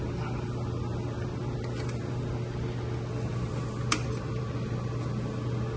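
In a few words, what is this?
machinery hum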